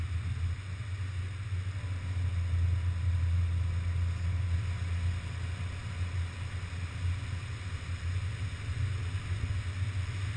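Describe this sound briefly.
Car driving at road speed, heard through a camera mounted on the outside of the car.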